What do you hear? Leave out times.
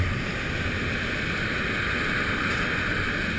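Steady rush of water pouring over a man-made weir.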